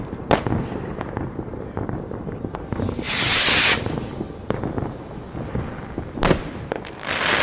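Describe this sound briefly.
Fireworks: many scattered bangs and crackles.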